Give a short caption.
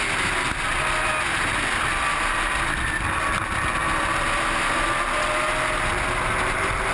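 Super Late Model race car's V8 engine running hard at racing speed, heard from on board the car. Its pitch rises and falls lap after lap as it accelerates and lifts through the turns, over a constant rush of wind and road noise.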